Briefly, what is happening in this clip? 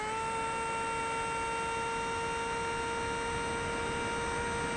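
Talon RC plane's motor and propeller whining steadily in flight.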